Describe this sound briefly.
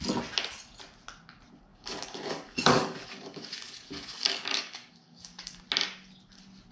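A small plastic bag of bike hardware being cut and opened, its plastic crinkling, with small metal parts clinking.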